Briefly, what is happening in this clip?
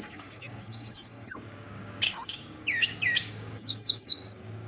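Orange-headed thrush (anis merah) singing loudly.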